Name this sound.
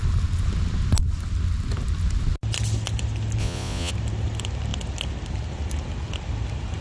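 campfire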